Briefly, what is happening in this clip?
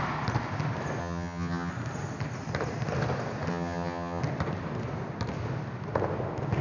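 Basketball being dribbled on a hard court floor, a run of repeated bounces over a steady background noise.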